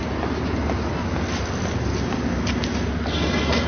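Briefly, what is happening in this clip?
Outdoor street ambience.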